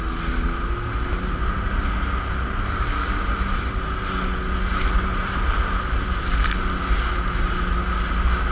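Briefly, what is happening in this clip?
Jet ski engine running under way.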